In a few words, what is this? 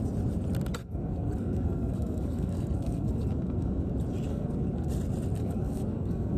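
airliner cabin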